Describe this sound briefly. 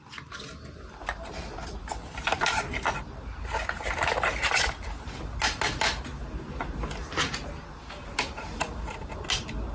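Small plastic toy pieces being handled: irregular light clicks and taps, with stretches of scraping and rustling. A few sharper clicks stand out.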